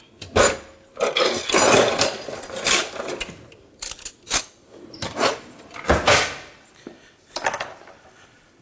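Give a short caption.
Irregular clattering and clinking of pots, pans and utensils being moved and handled on a kitchen stove and bench.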